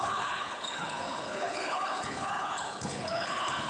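Basketball being dribbled on a gym floor, with voices calling out across the court and short high squeaks, all echoing in a large indoor hall.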